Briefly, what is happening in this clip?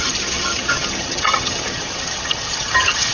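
Chopped shallots sizzling in hot oil in a black earthen pot, stirred with a coconut-shell ladle.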